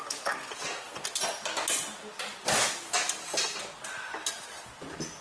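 Scattered clicks and knocks of metal parts as a kart exhaust silencer is handled and fitted onto the exhaust, with the loudest knock about two and a half seconds in.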